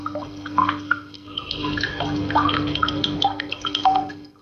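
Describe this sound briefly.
Coconut water dripping and trickling from a hole bored through one of the coconut's eyes into a glass.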